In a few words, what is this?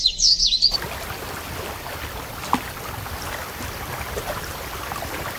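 wind and water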